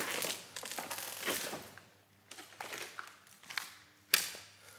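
Footsteps crunching and scuffing over rubble and loose debris on a littered floor, uneven and irregular, with two sharper knocks in the last second or so.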